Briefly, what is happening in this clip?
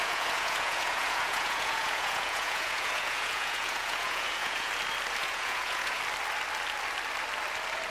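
Audience applauding steadily.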